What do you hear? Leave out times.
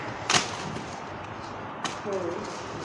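Packaged food being rummaged through in a plastic wheelie bin: rustling of wrappers and scattered knocks.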